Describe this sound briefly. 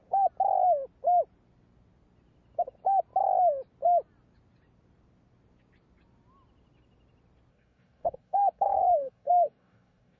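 Spotted dove cooing.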